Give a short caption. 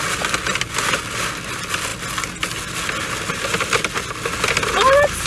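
Tissue paper and a paper gift bag crinkling and rustling as a present is pulled out by hand, with many small crackles throughout.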